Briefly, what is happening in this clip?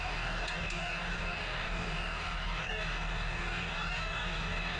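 John Deere 6110 tractor's four-cylinder diesel engine running steadily under way, heard from inside the cab.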